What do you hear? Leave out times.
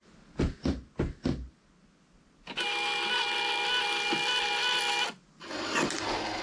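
A few sharp clicks and knocks.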